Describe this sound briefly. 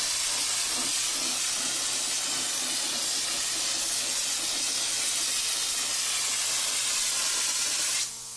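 Hopper texture gun spraying popcorn texture onto a ceiling: a steady loud hiss of compressed air and texture leaving the nozzle.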